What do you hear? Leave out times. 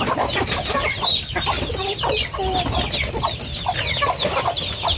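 A flock of chickens clucking as they feed, with chicks giving many short, high, falling peeps throughout.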